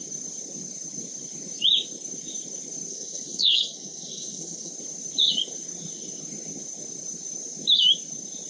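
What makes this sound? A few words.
bird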